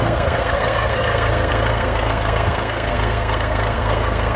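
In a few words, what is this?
diesel engine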